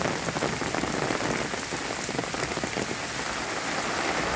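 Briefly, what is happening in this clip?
Heavy downpour: rain falling steadily as a dense, even hiss.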